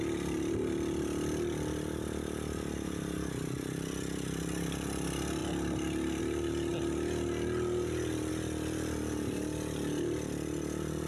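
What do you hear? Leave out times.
Small motorcycle engine running steadily while under way, heard from the back seat, its pitch shifting a little as the speed changes.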